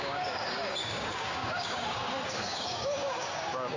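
Basketball game in an echoing gymnasium: spectators chattering, sneakers giving short high squeaks on the court floor, and the ball bouncing.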